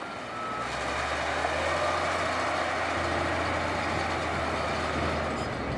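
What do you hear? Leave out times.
Heavy diesel engine of earthmoving machinery running steadily.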